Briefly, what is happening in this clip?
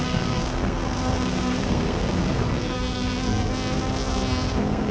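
Quadcopter drone's electric motors and propellers whining right next to the onboard camera's microphone, with wind noise. The pitch of the whine shifts up and down several times as the motors change speed while the drone manoeuvres.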